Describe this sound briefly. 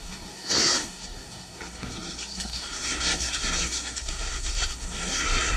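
A rider catching his breath after a hot trail ride, breathing hard and sniffing.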